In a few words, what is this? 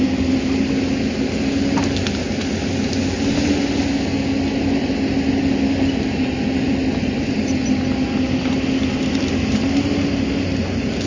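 excavator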